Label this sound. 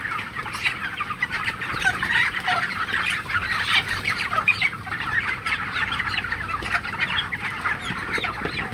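chicken flock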